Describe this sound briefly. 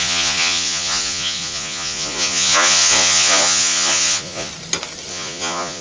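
Sliced onions sizzling in hot oil with cumin seeds in a kadhai as a metal spatula stirs them.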